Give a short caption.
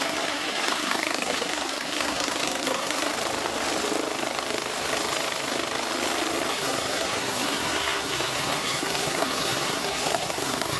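Agusta A109BA helicopter's twin turbine engines and main rotor running steadily as it hovers low and sets down on the grass.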